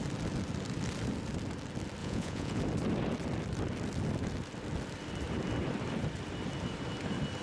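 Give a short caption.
Heavy rain pouring steadily, a dense hiss of downpour. Later in the stretch, a high, steady whine from the Boeing 777's jet engines comes in faintly and grows as the jet taxis toward the camera.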